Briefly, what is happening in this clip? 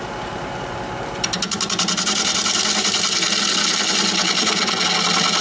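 Wood lathe spinning a live oak bowl while a bowl gouge cuts the inside, a steady scraping hiss of wood being cut. The wood is full of dirt and soft spots that cut like mush and keep dulling the gouge.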